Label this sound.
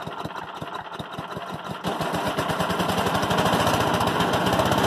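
wood chipper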